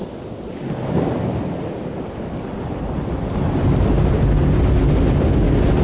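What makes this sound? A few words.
rushing noise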